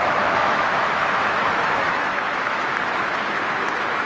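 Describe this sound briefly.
Large stadium crowd applauding steadily.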